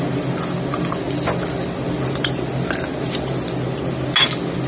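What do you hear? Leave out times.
Someone biting and chewing a frozen mango ice candy in its plastic bag: a few scattered sharp clicks and crunches.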